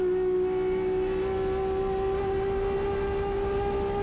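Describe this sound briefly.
A de-stroked 3.3-litre BMW S38 straight-six in a Ford Escort Mk2 race car, heard from inside the cabin, pulling hard at high revs in one gear, its pitch climbing slowly and steadily.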